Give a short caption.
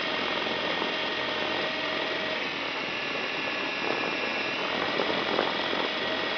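Quadcopter drone's electric motors and propellers whining steadily, heard through a camera mounted on the drone.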